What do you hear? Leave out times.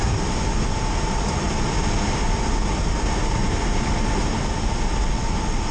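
Steady road noise heard from inside a moving car in a highway tunnel: tyre and engine rumble, heavy in the low end, with a faint steady whine.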